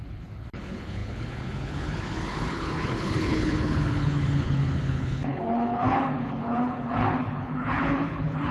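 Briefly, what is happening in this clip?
Sports car engines in a run of edited clips: first a red Ferrari's engine loud at close range.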